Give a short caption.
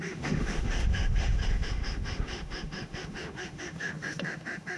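Waterfowl calling.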